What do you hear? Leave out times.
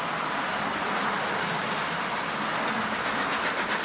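Rolling-highway freight train, road lorries carried on low-floor wagons, passing close by.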